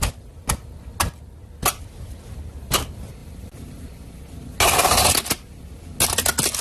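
Sharp plastic clicks from a toy dinosaur dentist biting game as its teeth are pressed down one by one, about one every half second. The last and strongest click, about two and a half seconds in, is the spring-loaded jaw snapping shut. A louder rough noise follows about four and a half seconds in, with a cluster of crackles near seven seconds.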